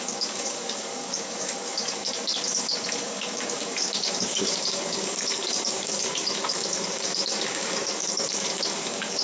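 Shallot and garlic frying in a pan: a steady sizzle with many small crackles and pops, over a faint steady hum.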